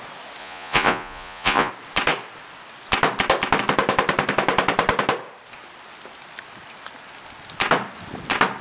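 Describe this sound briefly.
Empire Axe electropneumatic paintball marker firing on its lowest ramping setting: a few single shots.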